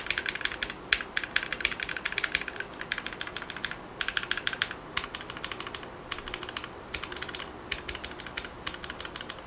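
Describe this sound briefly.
Akko mechanical keyboard switches on a six-key macropad pressed and released rapidly in a sound test: quick runs of clacking keystrokes, broken by brief pauses.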